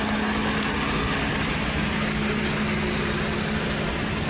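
A steady mechanical hum with a low droning tone, like an idling engine or a running machine, over general street noise. There is a short knock right at the start.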